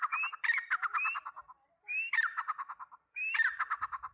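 A teetar partridge calling loudly in repeated phrases. Each phrase is a sharp rising note followed by a fast stuttering run of short notes, about a second long, with four phrases in quick succession.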